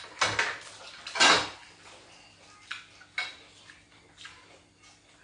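Metal cutlery clinking and scraping against china plates and bowls, in a few scattered short clatters, the loudest about a second in.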